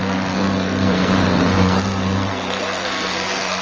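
Antique pulling tractor's engine running steadily as it pulls a weight-transfer sled along a dirt track. Its low note drops away about two and a half seconds in.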